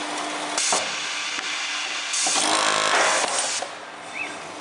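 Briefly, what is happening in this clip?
Custom threaded-insert plunging gantry robot running through its work cycle.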